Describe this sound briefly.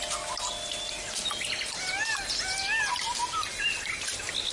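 Forest ambience of small birds chirping and calling, many short rising-and-falling chirps with scattered faint clicks.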